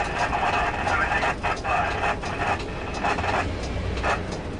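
Inside a highway bus crawling in traffic: the engine's low rumble throughout, with muffled voices coming and going in the cabin.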